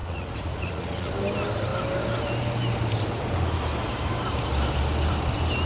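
Songbirds chirping over a faint, steady low rumble from the diesel locomotives of a freight train approaching in the distance.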